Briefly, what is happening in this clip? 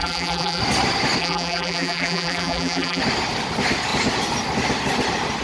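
A WDG-3A diesel locomotive hauling an express passenger train past at speed.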